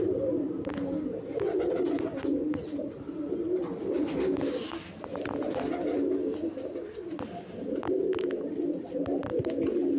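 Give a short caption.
Domestic pigeons cooing steadily and without a break, with scattered sharp clicks.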